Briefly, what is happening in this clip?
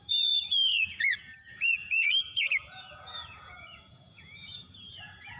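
Oriental magpie-robin singing.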